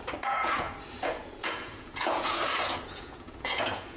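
Metal spoon stirring rice flour into boiling water in a metal pot, scraping and clinking irregularly against the pot, with one sharp ringing clink about half a second in. The flour is being worked into a thick cooked dough (ukad).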